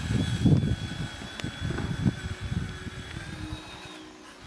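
Traxxas Summit RC monster truck driving on a dirt trail: a steady high whine from its electric motor and drivetrain over low, uneven rumbling. The whine drops away about three and a half seconds in as the truck pulls off.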